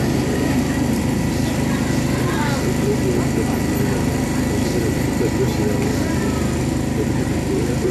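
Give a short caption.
Indistinct voices chattering over a steady low mechanical hum.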